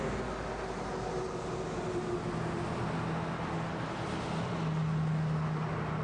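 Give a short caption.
Road traffic passing on a highway, tyre noise and car engines.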